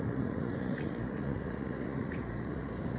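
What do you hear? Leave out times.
Steady road and tyre noise of a moving car.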